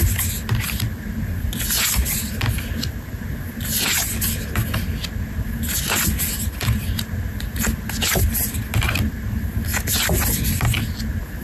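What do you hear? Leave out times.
Tarot cards being slid one at a time off a handheld deck and set down on a pile.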